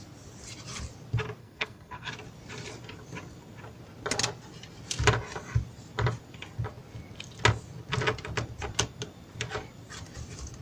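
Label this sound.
alligator clips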